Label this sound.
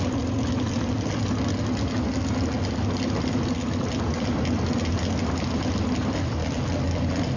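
car engine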